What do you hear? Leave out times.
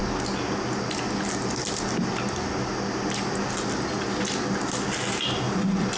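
Close, wet eating sounds: chewing and mouth smacks, with fingers squishing rice mixed with fish curry on a plate. Scattered sharp clicks and a few louder smacks.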